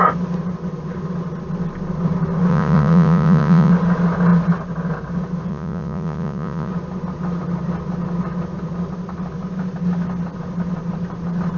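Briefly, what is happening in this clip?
Class 742 diesel-electric locomotive's ČKD six-cylinder diesel engine running steadily while under way, heard from the walkway beside the engine hood.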